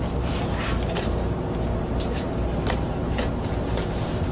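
Cardboard vinyl record jacket and paper insert being handled: light rustling with several small scrapes and taps as the printed insert is pulled out of the gatefold sleeve.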